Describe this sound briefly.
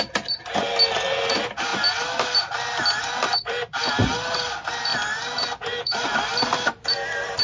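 Motorised sliding 3D Shuttle CD changer of an Alpine 3DA-W880E car head unit running through its mechanism. A few scattered clicks and two short beeps come first.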